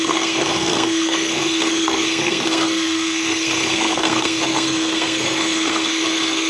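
Electric hand mixer running steadily, its beaters whisking cake batter in a stainless steel bowl, as an egg is beaten into the creamed butter and sugar. The motor gives one steady, even-pitched whine.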